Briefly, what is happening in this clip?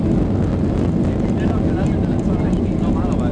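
Inside the cabin of a Boeing 737 rolling out on the runway after touchdown.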